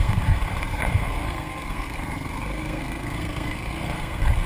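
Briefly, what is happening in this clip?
Off-road dirt bike engine revving up and down as it rides a rough, narrow trail, with occasional sharp knocks from the bumpy ground.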